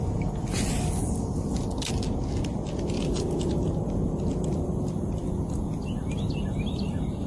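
Spinning reel cranked to retrieve a Rooster Tail spinner lure: small ticks from the reel over a steady low rumble, with one sharper click about one and a half seconds in. Faint bird chirps come through in the middle.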